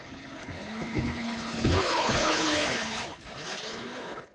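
Radio-controlled model boat running past close to the water-level camera. Its motor builds to a loud pass with a hiss of spray, then drops in pitch and fades away.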